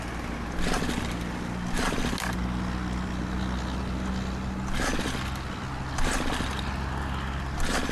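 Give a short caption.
Stihl FS 190 R two-stroke string trimmer running.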